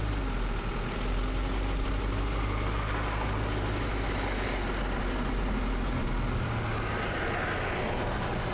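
Truck engine running at highway speed under a steady haze of tyre and road noise, heard from inside the cab. The deepest engine hum falls away about six and a half seconds in.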